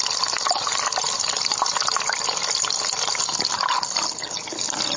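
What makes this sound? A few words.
water tap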